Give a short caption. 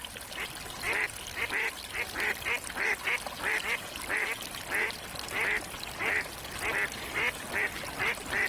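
Ducks quacking.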